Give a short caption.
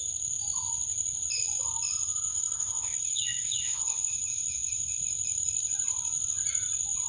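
Steady high-pitched drone of insects.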